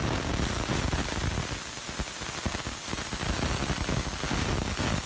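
Jet of dry steam hissing loudly from the trigger gun of an LPG-fired 12-bar steam car washer, set to its driest setting, with an irregular crackle underneath.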